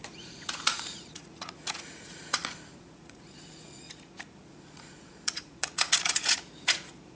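Irregular plastic clicks and taps from handling a VHS-C camcorder's open cassette compartment. There is a quick run of clicks about five and a half to six and a half seconds in and a louder click near the end.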